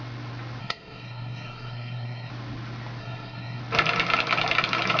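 Steady low hum and faint hiss while the soundtrack is silent during fast-forward, with a single sharp click just under a second in. About four seconds in, the nature film's soundtrack resumes loudly through the TV speakers as a dense, rapid crackling.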